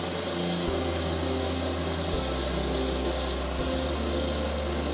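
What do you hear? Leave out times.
Walk-behind asphalt cutting saw buzzing steadily as its blade cuts through the pavement, a continuous gritty grinding noise.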